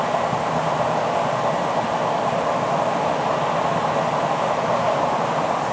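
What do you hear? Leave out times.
Gas-fired glory hole (glassblowing reheating furnace) running with a steady, even rush of burner flame and blower air while a piece is reheated in its opening.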